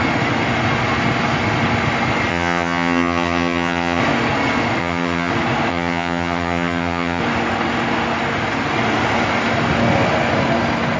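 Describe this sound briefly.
Diesel engines of a Sumitomo SH130 excavator and a dump truck running steadily while the excavator loads soil into the truck's bed, with a few short knocks scattered through.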